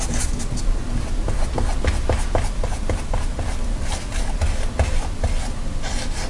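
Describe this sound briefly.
Small flat paintbrush stroking gel matte medium over tissue paper glued to a journal page: a soft, scratchy brushing of bristles on paper, in many short strokes, over a low rumble.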